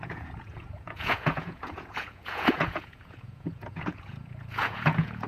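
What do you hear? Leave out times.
Shallow water sloshing and splashing in a muddy rice-paddy channel, in a quick, uneven string of splashes.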